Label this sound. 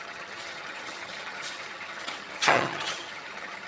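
pot draining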